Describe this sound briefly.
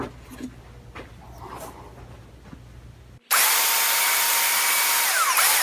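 Skil handheld belt sander, clamped on its side, running while a purpleheart hardwood spinner blank is pressed against the belt to sand it down to the marked lines.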